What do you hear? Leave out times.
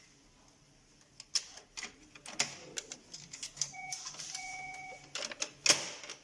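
Irregular clicks and knocks of plastic and metal parts as an HP LaserJet 1320 laser printer's covers and panels are handled and pressed into place, with a few louder knocks.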